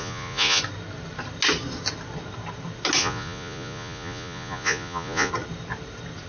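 Metal ladle knocking and scraping against an aluminium cooking pot while stirring: a series of light, irregular clinks.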